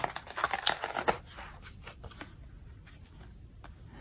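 Cardstock paper crackling and rustling as a die-cut scalloped circle is pressed and pulled free of the surrounding collage sheet. A quick run of short crackles in the first second and a half, thinning to a few faint ticks and then near silence.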